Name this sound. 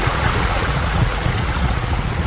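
fountain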